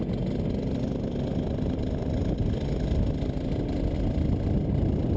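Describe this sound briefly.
Paramotor's engine and propeller running steadily in flight, heard from the pilot's harness.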